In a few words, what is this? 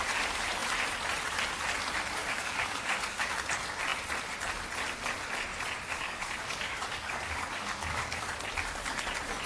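applause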